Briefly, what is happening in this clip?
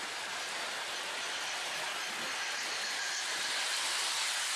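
O gauge model trains running on the layout, led by the N&W 611 model with its passenger cars: a steady rolling hiss of wheels and motors that grows gradually louder as the train comes close.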